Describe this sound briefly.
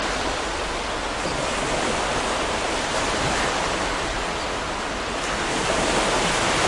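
Ocean waves breaking gently on a shore.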